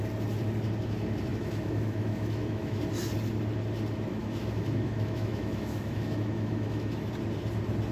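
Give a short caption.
Steady drone of a kitchen extractor-hood fan, with a few faint crunches from someone chewing.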